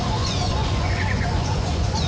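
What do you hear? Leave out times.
Small birds chirping with many quick down-slurred chirps, over a faint repeated pipping call.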